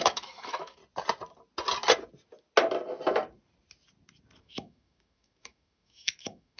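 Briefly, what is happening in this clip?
Close-up handling noise.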